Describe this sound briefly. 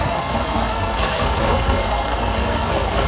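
Semi-truck diesel engine running steadily at low speed as the tractor rolls slowly across the yard, a low rumble.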